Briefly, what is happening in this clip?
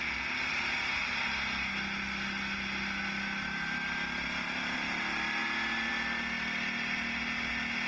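Formula Vee's air-cooled Volkswagen flat-four engine, heard from the cockpit, running hard at high revs on a race circuit.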